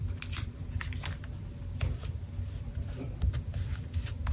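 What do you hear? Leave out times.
Paper sticker sheets handled and stickers peeled off their backing and pressed onto a planner page: faint rustles and small taps.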